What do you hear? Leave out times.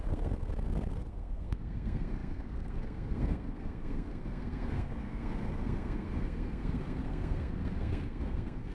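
Heavy wind buffeting on the microphone of a motorcycle riding at speed, with the KTM 990 SMT's V-twin engine running steadily underneath.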